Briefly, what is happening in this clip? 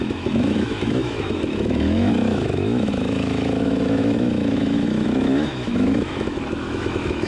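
Off-road trail vehicle's engine revving up and down as it is ridden over rough trail.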